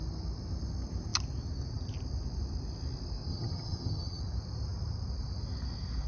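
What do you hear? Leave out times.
Evening chorus of crickets trilling steadily, over a low rumble.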